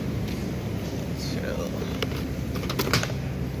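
Plastic drink bottles being handled and set into a wire shopping cart, giving a few short clicks and knocks, over a steady low hum.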